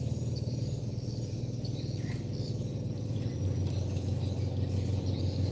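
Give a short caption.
Birds chirping over a steady low hum.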